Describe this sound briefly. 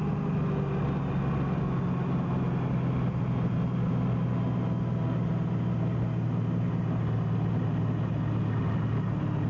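Loud in-cabin sound of a 1971 Datsun 240Z's swapped-in 327 small-block Chevy V8 running steadily at track pace, its pitch drifting gently up and down with the throttle through the corners.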